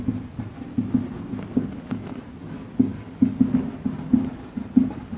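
Marker pen writing on a whiteboard: a quiet run of short strokes.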